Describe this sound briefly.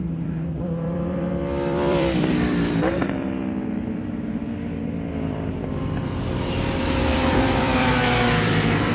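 Several track motorcycles passing at high speed one after another, about four passes, each engine note sweeping down in pitch as it goes by, with a steady engine rumble in between.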